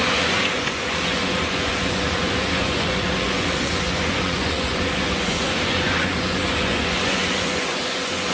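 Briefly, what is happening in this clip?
Pressure washer spraying water onto a car, a steady hiss with a steady hum underneath.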